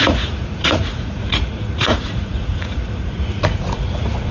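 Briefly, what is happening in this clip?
Chef's knife chopping a large onion on a wooden cutting board.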